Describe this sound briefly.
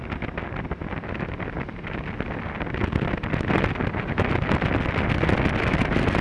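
Wind rushing over the microphone of a camera on a moving motorcycle, over the motorcycle's engine and road noise.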